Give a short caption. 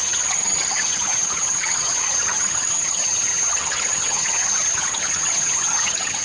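Tropical creek ambience.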